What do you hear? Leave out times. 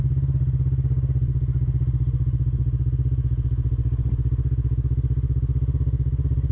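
Rock buggy engine running under load as it crawls up a rutted dirt hill, the revs rising and falling with throttle.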